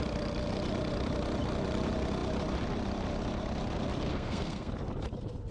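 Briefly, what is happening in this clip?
Go-kart's Predator 212 single-cylinder engine, fitted with a stage one kit, running hard at full throttle on a lap.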